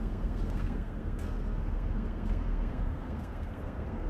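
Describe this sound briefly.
City street traffic.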